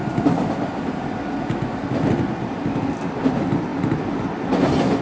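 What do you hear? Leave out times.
Nankai 1000 series electric train running, heard from the cab of the lead car.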